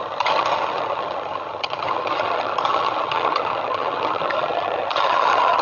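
Badminton rackets striking a shuttlecock in a fast rally: sharp cracks every second or so, the hardest hit about four and a half seconds in. Underneath is a steady hum of hall and crowd noise that grows louder after that hit.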